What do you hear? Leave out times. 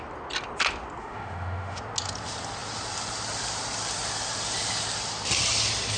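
Plastic clicks from a folding rotary clothes dryer's hub and arms as it is collapsed.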